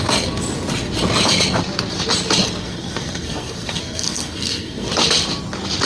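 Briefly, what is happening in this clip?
Store-aisle background hum with scattered sharp clicks and light rustles, several coming in quick pairs.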